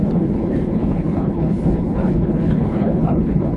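Steady low rumble of a Boeing 737's cabin as the jet taxis after landing, with passengers talking faintly underneath.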